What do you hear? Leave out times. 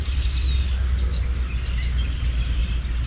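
Steady high-pitched chorus of insects such as crickets, unbroken throughout, over a low rumble.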